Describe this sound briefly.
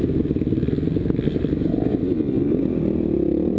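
Motocross bike engine revving up and down, rising and falling in pitch as the bike is ridden over a dirt track.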